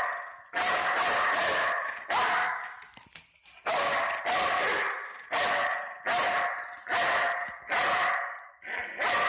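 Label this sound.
dog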